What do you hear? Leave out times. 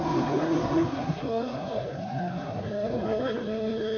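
Several vehicle engines revving up and down at once with tyre squeal, as a motorcycle and cars do burnouts and donuts, their pitches rising and falling over one another.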